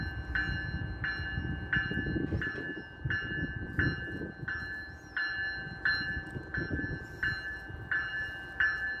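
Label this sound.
train bell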